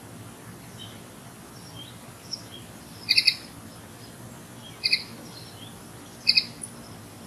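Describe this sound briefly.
Woodland songbirds calling.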